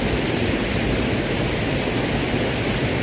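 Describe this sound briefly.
Steady rush of a small irrigation ditch running in flood, fast muddy water churning down the channel.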